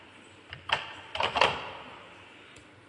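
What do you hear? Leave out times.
Hard plastic clattering as a toy dump truck is handled and set down against a wooden course.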